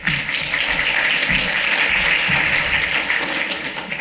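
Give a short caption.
Audience applause.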